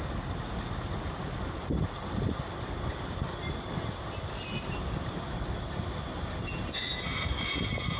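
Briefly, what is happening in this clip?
Railroad turntable turning with a locomotive aboard.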